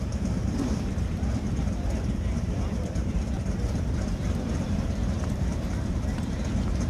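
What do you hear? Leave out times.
Several dirt late model race cars' V8 engines running at low speed as the cars roll in line, a steady deep rumble.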